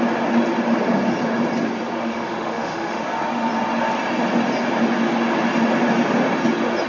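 An InterCity 225's Mark 4 passenger coaches passing close by, with the steady rolling noise of the wheels on the rails and a low hum underneath.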